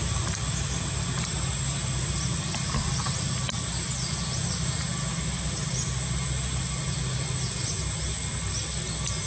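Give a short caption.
Steady outdoor background: a low rumble under a continuous thin high-pitched whine, with a few isolated sharp clicks.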